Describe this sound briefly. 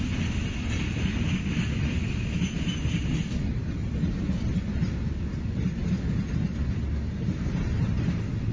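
A long freight train of tank wagons rolls past behind an Indian Railways WAG-9 electric locomotive, with a steady low rumble and a clickety-clack of wheels over rail joints.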